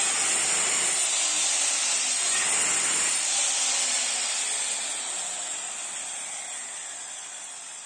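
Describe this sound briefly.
Handheld electric tile cutter with a small disc cutting a ceramic tile: a loud grinding whine with a high steady tone.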